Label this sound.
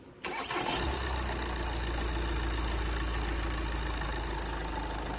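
diesel engine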